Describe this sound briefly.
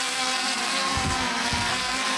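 DJI Phantom 3 quadcopter propellers: a steady high whine.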